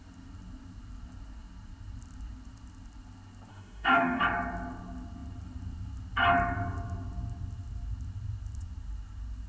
Utena, Lithuania, sound study of watertower
examination of aural aspect of abandoned watertower. contact mics and diy electromagnetic antenna